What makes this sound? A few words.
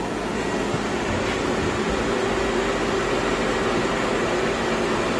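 machinery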